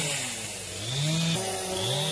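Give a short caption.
Petrol chainsaws running at a steady high speed while carving wood.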